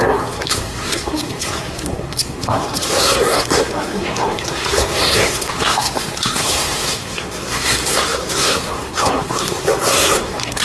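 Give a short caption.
Close-miked eating sounds: wet chewing, lip smacks and sucking as sticky, gelatinous beef hoof in chili-oil broth is bitten and eaten, with the squish of plastic-gloved fingers pulling it apart. The smacks come irregularly, a few louder ones standing out.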